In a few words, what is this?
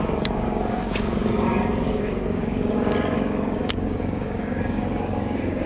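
engine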